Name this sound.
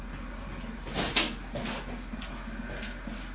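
voice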